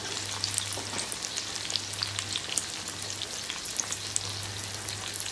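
Onions, tomatoes and chilli-garlic paste frying in mustard oil in a wok: a steady sizzle with many small crackles, over a low steady hum.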